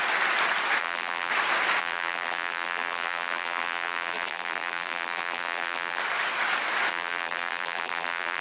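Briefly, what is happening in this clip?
Large concert audience applauding, a dense steady clapping that holds throughout.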